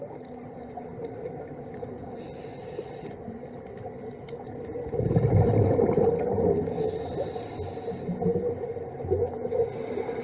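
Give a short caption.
Underwater ambience at a reef: a steady low hum with faint scattered clicks.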